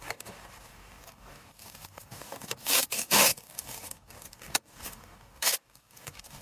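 Masking tape being pulled off and pressed down onto a vinyl dash cap: a few short rasping tearing and rubbing sounds, the longest about two and a half seconds in.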